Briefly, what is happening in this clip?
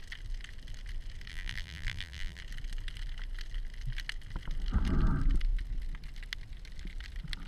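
Underwater ambience picked up by an action camera in its housing: a constant fine crackling of clicks over a hiss.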